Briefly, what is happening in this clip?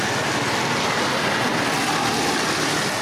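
A passing motor vehicle.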